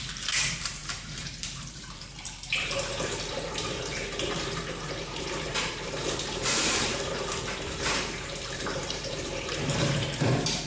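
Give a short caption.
Water running from a kitchen tap into a stainless-steel sink, on and off, while pots and dishes are washed, with clinks and knocks of metal and crockery.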